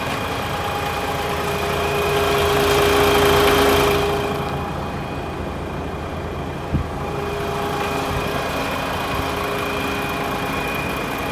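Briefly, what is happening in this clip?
DAF XF106's Paccar 510 hp Euro 6 diesel, an MX-13 straight-six, idling steadily.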